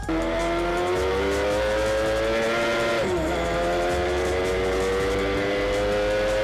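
Scorpion P6 reverse-trike prototype's motorcycle engine, heard on board at full throttle: the pitch climbs steadily through a gear, drops sharply at an upshift about two and a half seconds in, then climbs again to another upshift near the end.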